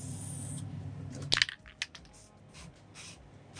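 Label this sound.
spray paint can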